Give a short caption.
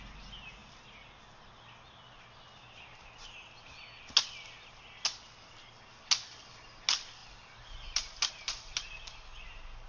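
Backyard outdoor ambience.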